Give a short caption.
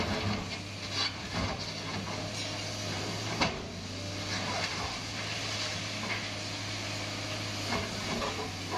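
Sany SY215C hydraulic excavator running steadily at working revs, with repeated irregular knocks and crunches of concrete and brick rubble as the bucket breaks into the building.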